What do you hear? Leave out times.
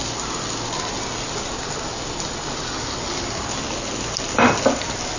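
Onions and mushrooms sizzling quietly in a frying pan while being stirred with a wooden spatula.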